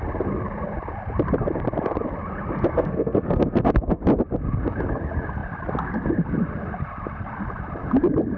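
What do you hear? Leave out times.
Underwater sound from a camera held below the surface: a continuous muffled rumble of moving water against the housing, with gurgling and scattered clicks and knocks.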